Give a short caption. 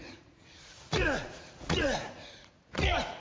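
Punches landing in a boxing sparring bout.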